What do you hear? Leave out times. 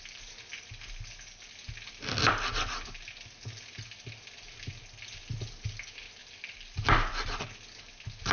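Sausage sizzling in a frying pan, a faint steady crackle, broken by scattered sharp knocks and clatters of kitchen utensils.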